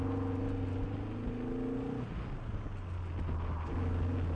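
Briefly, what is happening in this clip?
1990 Mazda Miata's 1.6-litre four-cylinder engine driven hard, its revs rising and falling again and again as the car accelerates and lifts through an autocross course. Wind buffets the microphone the whole time.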